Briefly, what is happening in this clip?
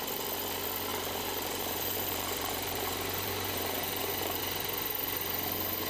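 Cordless drill running steadily, its bit boring into the metal lock cylinder of a safe deposit box.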